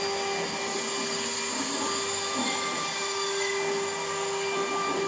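Steady high-speed whine and hiss of a Denford CNC mill, its cutter spinning at about 23,000 rpm while it machines a model car body.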